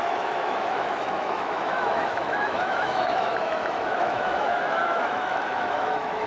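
Large arena crowd cheering and applauding steadily, with scattered shouts over the din; it eases slightly near the end.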